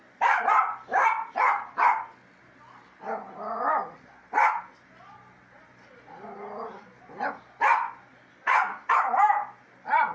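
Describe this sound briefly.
Miniature pinscher barking at its owner in play, more than a dozen sharp barks in irregular bursts with short pauses between them.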